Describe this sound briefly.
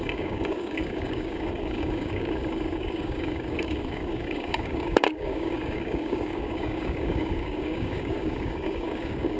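Bicycle riding noise on the road: a steady rumble.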